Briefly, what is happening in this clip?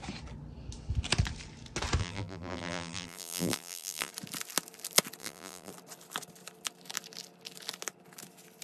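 Metallic bubble mailer being handled and opened: irregular crinkling, crackling and tearing of its plastic film.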